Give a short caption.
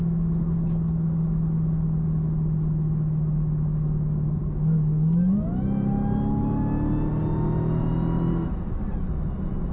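Dodge Hellcat Redeye's supercharged Hemi V8 running at steady cruising revs while driving.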